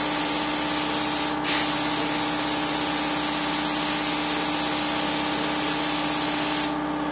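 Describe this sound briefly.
Compressed-air spray guns hissing while spraying chemical silvering (spray chrome) onto a stone tile, over a steady machine hum.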